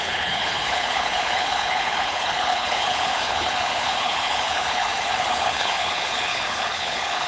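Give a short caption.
Wagner heat gun running steadily, its fan blowing hot air with a steady whine.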